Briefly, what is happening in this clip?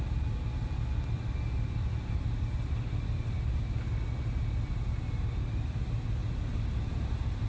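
Steady low rumble with wind and rushing sea heard aboard a loaded container ship pitching through heavy seas.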